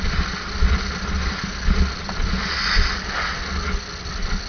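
Irregular low thumps and rustling as a paraglider wing and its lines are handled and gathered up on the ground. There is no engine running.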